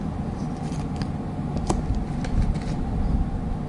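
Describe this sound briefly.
Handling of a small clear plastic bag holding a sticker sheet.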